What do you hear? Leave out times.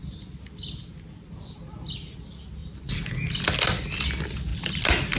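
A brittle dried sheet of white-asparagus-waste material cracking and crackling in gloved hands.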